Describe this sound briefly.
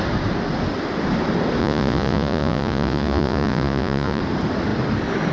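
Whitewater rapids rushing and churning around and under an inflatable raft, a loud, steady roar of water.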